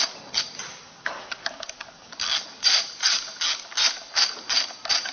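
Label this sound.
ratchet wrench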